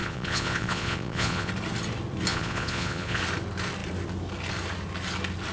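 Steel spatula stirring and scraping dry red chillies, lentils and seeds around a kadai as they fry in a little oil, about two scraping strokes a second.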